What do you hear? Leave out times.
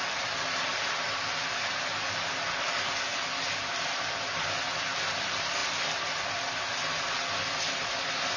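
Chicken involtini frying in a pan, a steady sizzle with fine crackling.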